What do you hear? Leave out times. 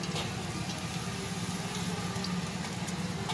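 Steady roadside traffic noise, a low rumble of car and motorbike engines going by, with a few sharp clicks from the cooking now and then.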